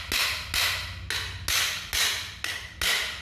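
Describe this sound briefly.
Hammer tapping repeatedly on the metal head of a handheld wood router to seat it during reassembly, each blow briefly ringing.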